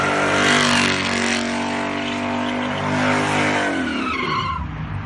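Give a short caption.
Ford Mustang doing donuts: the engine is held at high revs while the rear tyres spin and squeal.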